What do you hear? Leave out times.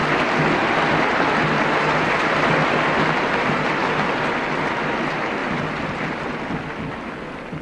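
Large audience applauding.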